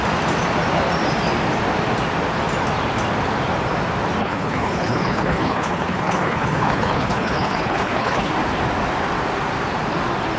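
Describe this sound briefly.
Steady outdoor background noise, with a few short, faint high bird chirps now and then and a few faint light clicks.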